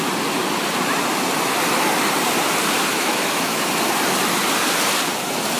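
Ocean surf breaking and washing over the shallows in a steady, loud rush, easing slightly about five seconds in.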